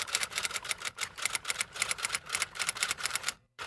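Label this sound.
typing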